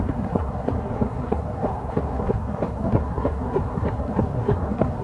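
2003 Chevrolet Cavalier's 2.2 Ecotec engine running, a steady low hum with a regular ticking about three to four times a second.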